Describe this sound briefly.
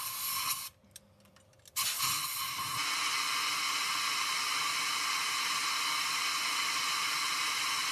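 Compressed-air blow gun hissing down into a freshly reamed spark plug hole in the V10's aluminium cylinder head, blowing out the reaming debris.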